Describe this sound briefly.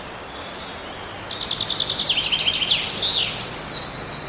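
Songbird singing over a steady hiss.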